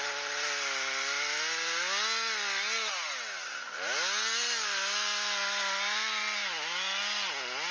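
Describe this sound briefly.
Husqvarna T540 XP top-handle two-stroke chainsaw running at high revs as it cuts through a maple trunk, its engine speed dipping and picking back up several times as the chain loads in the wood.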